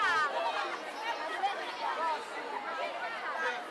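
Excited crowd of fans chattering and calling out all at once, many high voices overlapping. One high voice cries out, falling in pitch, at the very start.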